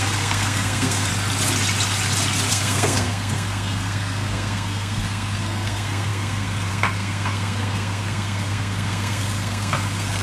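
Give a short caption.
Vegetable pasta sauce sizzling in a frying pan on fried chopped garlic.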